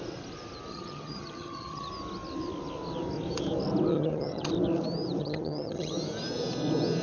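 Polaris RC flying wing's electric motor whining and slowly falling in pitch as it is throttled back for landing, over wind noise and chirping birds. Two sharp clicks come about three and a half and four and a half seconds in, around touchdown, and near the end an ice-cream van's chime tones start up.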